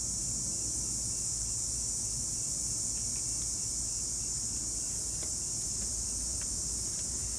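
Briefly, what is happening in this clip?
Steady, high-pitched, unbroken chorus of insects.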